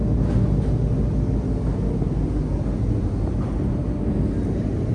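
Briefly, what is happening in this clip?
Steady low engine rumble with a constant hum, the machinery noise of a busy harbour front.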